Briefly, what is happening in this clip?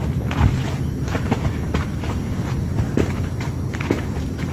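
Grulla gelding walking through deep dry fallen leaves, hooves crunching and rustling in an uneven rhythm.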